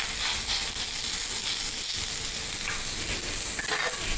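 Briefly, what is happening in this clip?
Dosa sizzling steadily on a hot nonstick tawa, with scattered short scrapes and clinks of a steel spoon against a steel bowl as vegetable masala is spooned onto it.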